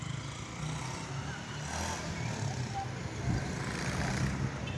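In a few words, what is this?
street ambience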